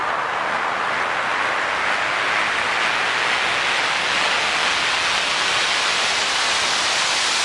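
Steady hiss of noise that swells gradually louder and brighter over several seconds, a rising noise sweep used as a transition effect.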